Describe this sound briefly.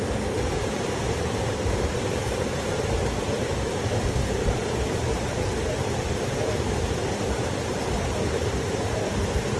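Small river waterfall pouring into a pool: a steady rush of water.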